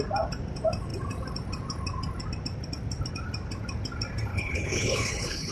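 Street traffic: motorcycles and cars driving through an intersection with a low engine rumble, and one vehicle passing louder near the end. Under it runs a fast, even ticking of about five ticks a second.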